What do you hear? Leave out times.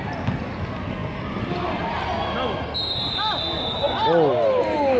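A basketball bouncing on a hardwood gym floor during play, with scattered voices echoing in the large hall.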